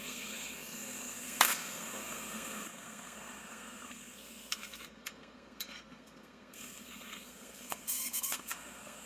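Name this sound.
TIG welder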